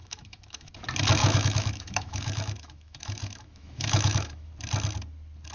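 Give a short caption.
Consew 282R-1 postbed needle-feed industrial sewing machine stitching through leather.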